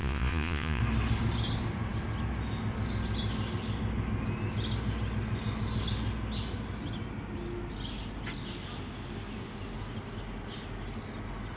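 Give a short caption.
EMD G22AR diesel-electric locomotives with two-stroke EMD 645 V12 engines running at low power while shunting slowly.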